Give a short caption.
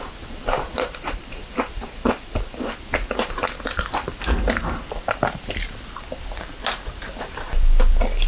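Close-miked eating of cinnamon rolls: bites and chewing with crisp crunches and small clicks.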